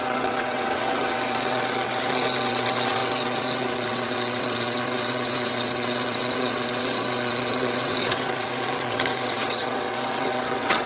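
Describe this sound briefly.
Drill press running, its bit cutting into a metal plate clamped in a vise, a loud steady drone.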